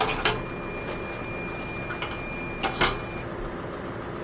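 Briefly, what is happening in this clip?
Tractor engine idling steadily.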